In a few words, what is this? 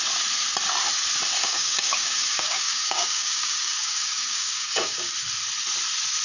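frying pork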